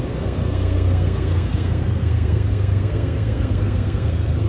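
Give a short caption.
Moving road vehicle: a steady low rumble of engine and road noise.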